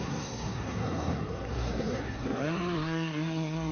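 Motocross bike engines running hard and revving up and down as the bikes race around the track. About halfway through, one engine climbs in pitch and holds a steady high note.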